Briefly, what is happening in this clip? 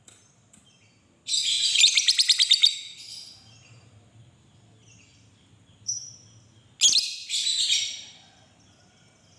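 Lovebird calling.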